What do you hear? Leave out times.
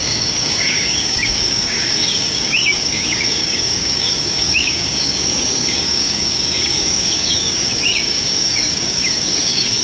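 Many small birds chirping and twittering over a steady high-pitched insect drone.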